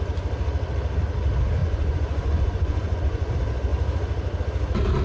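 Motorcycle engine running with a low, uneven rumble of wind on the microphone, cutting in abruptly under half a second in and growing louder near the end as the bike rides off.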